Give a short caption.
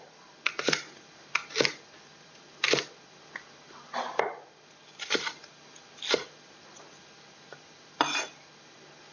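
Knife chopping a leek on a wooden cutting board.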